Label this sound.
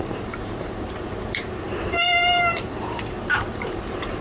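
cat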